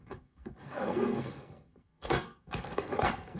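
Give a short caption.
A cardboard toy box being handled and unpacked.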